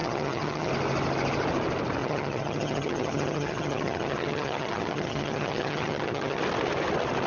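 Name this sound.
river, helicopter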